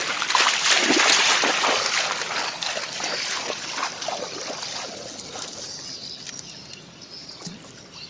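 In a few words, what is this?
water splashing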